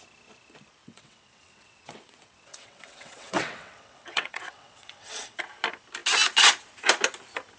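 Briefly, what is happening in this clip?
Cordless drill run in several short bursts.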